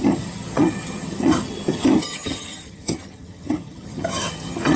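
Chopped onion and garlic frying in oil in a metal wok, a metal spatula scraping and knocking against the pan in repeated strokes about every half second, briefly quieter around the middle.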